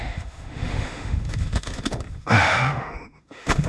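A shot dove, still alive, flapping and rustling its wings while held over a plastic cooler, with a man's short sigh about two and a half seconds in and a few sharp taps near the end.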